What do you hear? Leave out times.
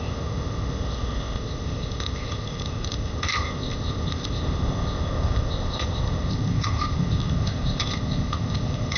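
Outdoor ambience: a steady low rumble with scattered small clicks and a couple of short bird chirps.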